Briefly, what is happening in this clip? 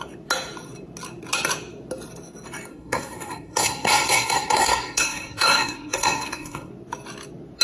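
Metal spoon scraping and clinking against the inside of a bowl as a butter-and-seasoning mixture is scraped out over pretzels.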